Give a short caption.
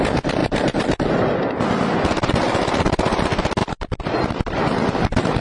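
Heavy automatic gunfire in rapid, overlapping bursts, celebratory shooting that starts abruptly and keeps going almost without pause.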